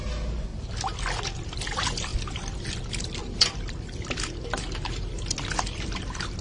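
Hands washing cut squid pieces in a stainless steel bowl of water: irregular splashing and sloshing that starts about half a second in.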